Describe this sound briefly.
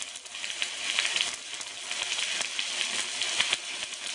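Electric arc welding.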